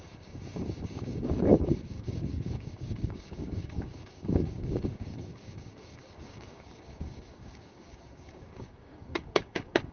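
Hand sanding with a sanding block over guide-coated primer on a Land Rover 109's aluminium body panel: repeated rubbing strokes of abrasive on the panel, blocking it back to show the low spots. The strokes are loudest about one and a half seconds in, with a few sharp clicks just before the end.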